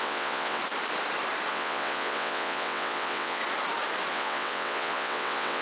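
A fast mountain river running in a steady, even rush of water.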